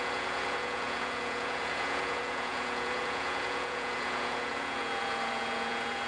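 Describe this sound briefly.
Diesel engine of a cabover roll-off garbage truck running steadily while parked.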